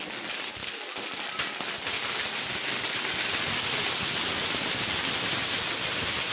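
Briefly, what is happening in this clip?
Ground fountain fireworks spraying sparks: a steady, rushing hiss that goes on without a break.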